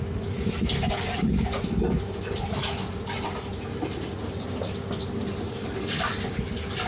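Kitchen tap running steadily, water filling a blender jug to rinse it, with a couple of low knocks about a second and a half and two seconds in.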